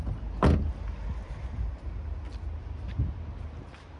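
Rear passenger door of a Vauxhall Corsa shut with one sharp slam just over half a second in, then a softer thump about three seconds in, over a steady low rumble.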